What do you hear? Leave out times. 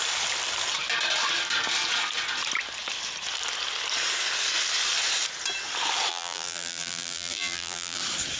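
Marinated young green jackfruit pieces sizzling as they are tipped into hot oil and fried spices (masala) in a metal wok. A metal spatula stirs them, scraping and knocking against the pan several times over the steady sizzle.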